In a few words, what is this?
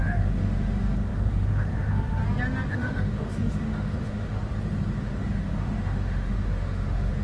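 car interior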